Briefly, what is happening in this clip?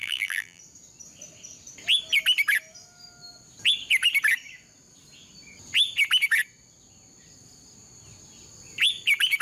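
Red-whiskered bulbul singing.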